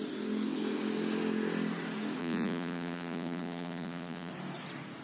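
A motor vehicle driving past: its engine hum swells over the first second and a half, then fades away over the next few seconds.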